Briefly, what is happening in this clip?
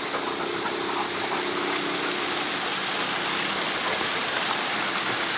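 Steady rush of falling water from a backyard waterfall, growing slowly louder.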